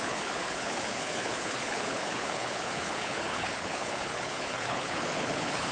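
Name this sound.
ocean waves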